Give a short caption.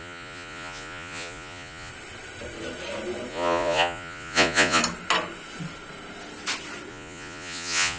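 Steel cookware being handled: a ladle knocking and scraping in a steel pot and a steel plate and lid clanking, in scattered bursts of sharp metallic clinks, some ringing briefly.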